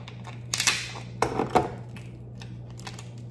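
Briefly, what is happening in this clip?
Dungeness crab claw shell cracking and crunching as it is squeezed in a metal crab cracker and pried apart by hand: about half a dozen sharp cracks.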